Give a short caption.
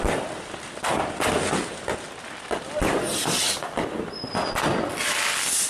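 Consumer fireworks and firecrackers going off at street level: a dense, irregular string of bangs and crackles.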